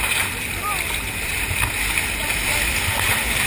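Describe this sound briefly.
Water rushing steadily along a moving boat's hull at the bow, with wind buffeting the microphone.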